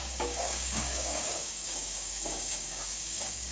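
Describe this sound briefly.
Breadcrumbs and shrimp sizzling in oil and butter in a pan, with a wooden spoon scraping now and then as they are stirred.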